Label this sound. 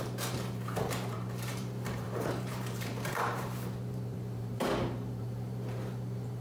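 cereal pouring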